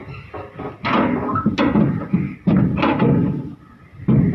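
Metal clanks and knocks from parts inside a combine harvester's threshing unit being handled and fitted, a handful of irregular hits with the loudest about a second in and near the end.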